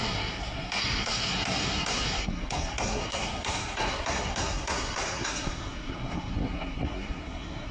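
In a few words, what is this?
hammer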